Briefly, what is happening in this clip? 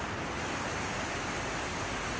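Steady rush of a tiered mountain waterfall, its water cascading down rock steps into the gorge stream as an even, unbroken wash of noise.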